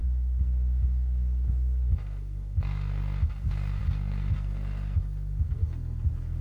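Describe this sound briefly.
Bare 1990s car speaker drivers from a 1993 Citroën Xantia playing a bass test.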